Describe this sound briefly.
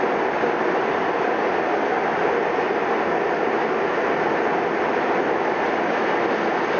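Westinghouse-Amrail R68 subway car heard from inside while running between stations: a steady, even noise of the car and its wheels on the rails, with no braking or change.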